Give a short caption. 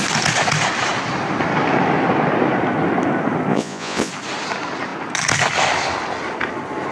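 Aerial fireworks shells bursting overhead.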